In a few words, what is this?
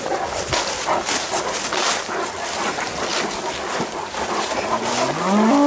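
cow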